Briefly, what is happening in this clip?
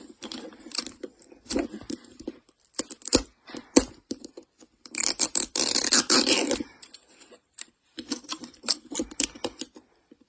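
Plastic shrink-wrap label being peeled and torn off a Toy Mini Brands capsule ball, with crinkling and scattered clicks and taps of the plastic ball against the table.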